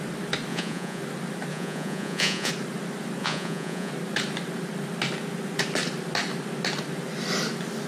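Computer keyboard keys pressed one at a time: about a dozen sharp, slow, irregular clicks, with a steady low hum underneath.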